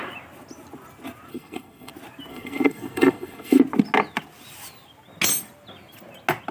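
Plastic air filter box cover on a Bajaj Discover 100 motorcycle being handled and pressed into place by hand: scattered light clicks and knocks of plastic against the frame. The loudest come in a cluster around three and a half seconds in, with a sharp click near the end.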